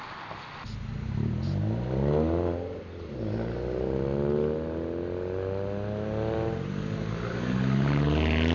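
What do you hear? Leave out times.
Tuned Audi/Volkswagen car engines accelerating hard, their pitch climbing and falling back at each upshift, over and over.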